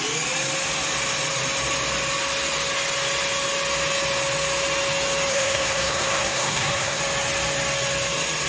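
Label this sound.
wet/dry vacuum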